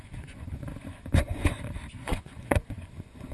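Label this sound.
footsteps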